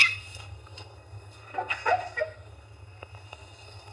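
A pet budgerigar gives a brief high chirp at the start, and a short wavering call follows about two seconds in, over a steady low hum.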